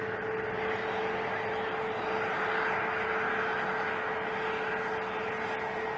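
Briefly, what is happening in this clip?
CASA C-295MP's two Pratt & Whitney Canada PW127G turboprop engines at takeoff power as the aircraft rolls down the runway and lifts off: a steady drone with a constant hum tone running through it.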